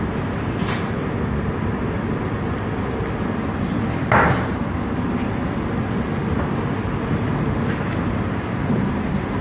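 Steady indoor room noise, broken once about halfway through by a single sharp knock or clack that dies away quickly.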